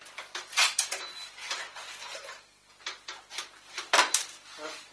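Sheet-metal desktop computer case being handled: scattered metallic clanks and knocks as the chassis is moved and set down and the steel cover is fitted, the loudest knock about four seconds in.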